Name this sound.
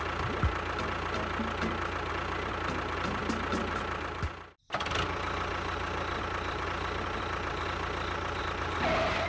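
toy motor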